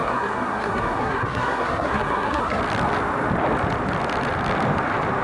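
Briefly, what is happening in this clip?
Bicycle riding through city traffic: a steady rush of wind on the camera microphone and tyres on asphalt, with passing cars, a faint steady hum and occasional short knocks.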